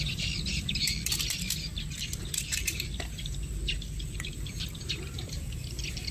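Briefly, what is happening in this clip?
Squid sizzling and crackling on a wire grill over a charcoal fire.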